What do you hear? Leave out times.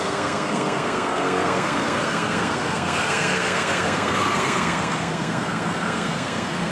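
Wisconsin Central diesel freight train passing: the locomotive's engine running and the cars rolling over the rails.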